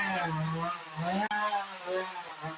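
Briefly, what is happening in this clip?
Chainsaw running near full throttle while cutting into a refrigerator. Its pitch sags sharply and recovers several times as the chain bogs down under load in the cut.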